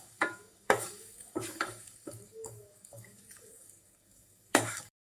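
Metal spatula scraping and knocking against a steel pan while stirring thick jaggery carrot halwa in ghee: a run of sharp scrapes and clicks that grow fewer and fainter after about three seconds, then one last knock before it cuts off suddenly.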